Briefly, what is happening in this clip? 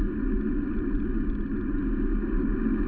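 Steady rush of wind and road rumble on a bicycle-mounted camera's microphone while riding along a paved road.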